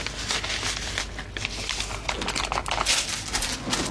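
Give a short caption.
Paper rustling and crinkling in irregular small bursts as a handwritten letter and its envelope are handled and folded.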